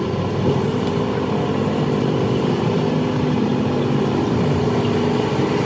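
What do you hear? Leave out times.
A steady engine drone with a held hum in it, running evenly throughout.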